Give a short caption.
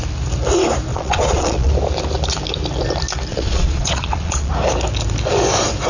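Close-up biting and chewing of crispy-skinned roast pork: irregular crackly crunches and wet chewing.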